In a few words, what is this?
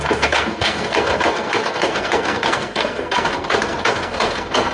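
hammer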